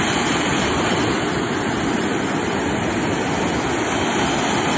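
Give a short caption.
Ocean surf breaking on a sandy beach and washing up the shore.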